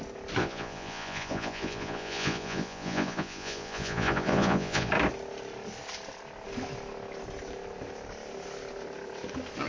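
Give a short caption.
Small fishing boat's engine running with a steady hum.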